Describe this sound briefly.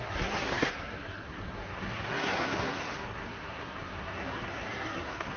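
Water splashing and sloshing, with wind buffeting the microphone; a few louder splashes rise out of the steady rush at irregular intervals.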